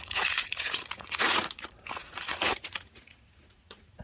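Foil booster-pack wrapper of Pokémon trading cards being torn open and crinkled by hand: a run of crackling tears, loudest about one and a half seconds in, stopping about three seconds in.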